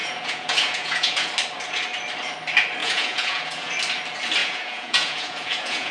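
A cooking utensil scraping and stirring food in a pan on the stove, in irregular strokes a few times a second, over a steady faint hum.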